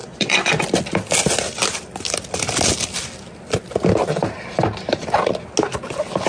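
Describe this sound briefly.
Photocards and packaging handled close up.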